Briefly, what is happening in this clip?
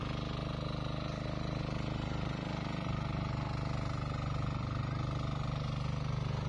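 Two-wheel walking tractor's small single-cylinder engine running steadily under load, with fast even pulses, as its wheels churn through a flooded rice paddy.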